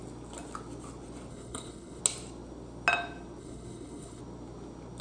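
Metal knife and fork clinking and scraping against a bowl while cutting steak: scattered light clicks, with two louder clinks a little after two seconds and at about three seconds, the second one ringing briefly.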